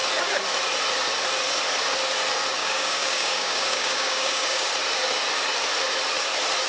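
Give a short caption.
Drybar hand-held blow dryer running at a steady speed, a constant rush of air with a faint steady hum, while the hair is round-brushed dry.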